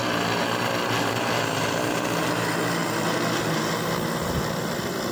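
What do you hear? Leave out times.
Hydrogen fuel-cell-powered multirotor drone in flight, its propellers making a steady buzzing hum.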